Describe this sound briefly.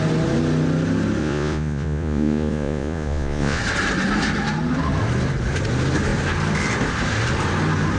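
Race car engines running and revving together, heard from inside one of the cars. Their notes climb and fall again and again.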